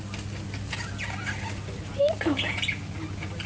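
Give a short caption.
Budgerigar chick calling softly.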